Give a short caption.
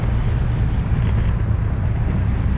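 Steady, deep rush of wind and road noise from a moving motorcycle, buffeting the microphone of a camera mounted on the bike.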